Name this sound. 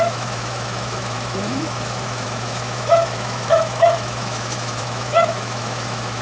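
dog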